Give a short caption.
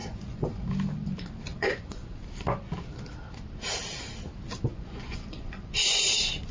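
A woman saying phonics sounds without vowels.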